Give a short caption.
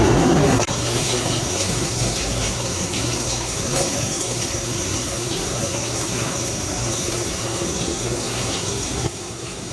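Outdoor background of steady traffic hum.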